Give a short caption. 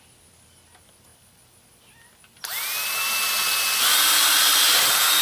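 Cordless drill boring pilot holes through a stainless steel hinge into a plywood deck board.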